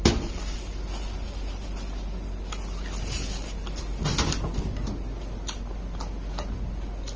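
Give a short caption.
Chewing of mouthfuls of crisp raw salad leaves, lettuce and cabbage crunching, with scattered sharp clicks.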